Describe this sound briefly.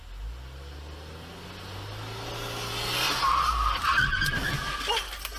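Car engine revving up with rising pitch.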